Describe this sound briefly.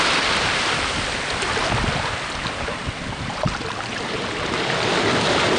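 Small waves breaking and washing up a sandy beach against low rocks.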